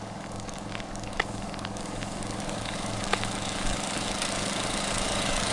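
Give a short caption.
Old-film style noise.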